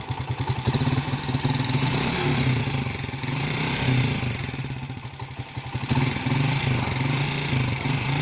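Honda TMX 155 single-cylinder four-stroke engine running, its level swelling and easing a few times, with the rattling clack likened to a lato-lato clacker toy. The mechanic points to the timing gears and suspects a misfire.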